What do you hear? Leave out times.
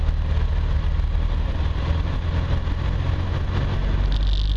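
Land Rover 4x4 engine running at low revs while driving a rough track, a steady low drone whose pitch shifts slightly with the throttle.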